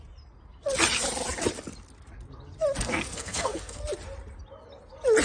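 A small animal makes four short, rough, hissing-like vocal bursts, each opening with a brief cry; the longest comes about half a second in and another near the end.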